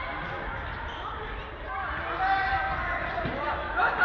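A football bouncing and being kicked on the hard floor of a sports hall during a game, with a sharp knock at the start and another near the end. Indistinct voices of players and spectators run underneath and get louder about halfway through.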